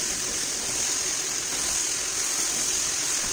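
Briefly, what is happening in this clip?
Vegetables frying in a cast-iron casserole pot as they are stirred, a steady high hiss of sizzling.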